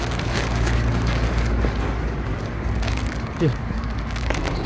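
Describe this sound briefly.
Outdoor location sound.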